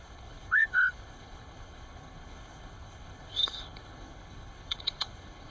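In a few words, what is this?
whistle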